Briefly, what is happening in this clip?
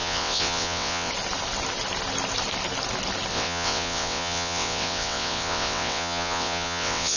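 Mysore bondas deep-frying in hot oil.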